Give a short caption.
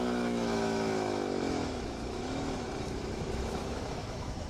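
Suzuki Gixxer SF 250's single-cylinder engine pulling up a steep climb still in third gear, labouring.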